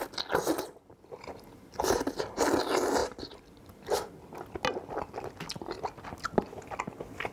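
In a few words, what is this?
eating noodles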